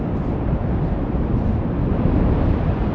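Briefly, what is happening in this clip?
Wind buffeting the camera microphone, a steady low rushing rumble, with the wash of surf on the beach mixed in.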